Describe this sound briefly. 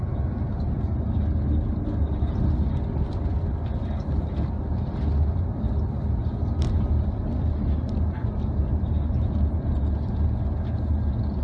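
Inside a moving coach: engine and road noise.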